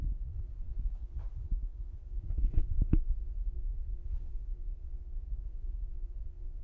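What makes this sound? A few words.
weight machine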